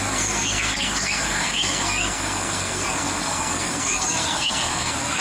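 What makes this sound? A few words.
birds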